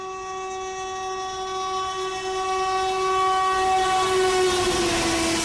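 WAP5 electric locomotive's horn held in one long continuous blast as the express approaches at speed, growing louder. Its pitch drops about four and a half seconds in as the locomotive passes, and the rush of the coaches going by at speed swells beneath it.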